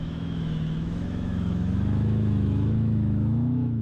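A four-wheel drive's engine running steadily, its pitch rising slowly as the revs build, fading in and out.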